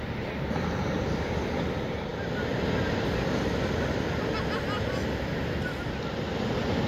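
Steady wind noise buffeting the microphone: an even, low rushing rumble with no breaks.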